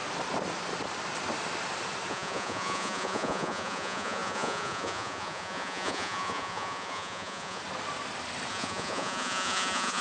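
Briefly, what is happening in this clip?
Steady traffic and engine noise heard from an open tuk-tuk moving through busy city streets.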